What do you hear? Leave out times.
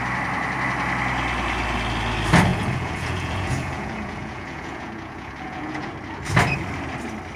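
Heavy dump truck engines running.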